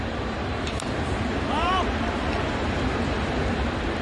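One sharp crack of a wooden baseball bat fouling off a fastball about a second in, over the steady murmur of a ballpark crowd.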